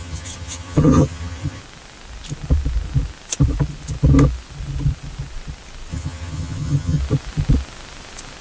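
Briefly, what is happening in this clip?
Hands pressing resin-infusion mesh and high-temperature tape down onto a mould on a workbench: irregular soft thuds with a few sharper clicks.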